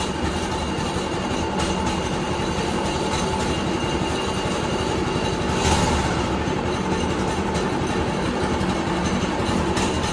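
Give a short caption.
Harbor Freight Predator 212 single-cylinder overhead-valve engine on a minibike, running on its first start after being fitted, its first heat cycle.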